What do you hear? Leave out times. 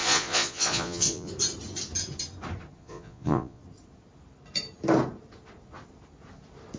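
Ceramic dinner plates set down on a table with two dull thuds.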